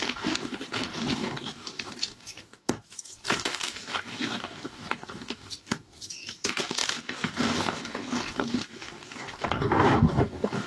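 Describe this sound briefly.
Dyed gym chalk crushed and crumbled by hand.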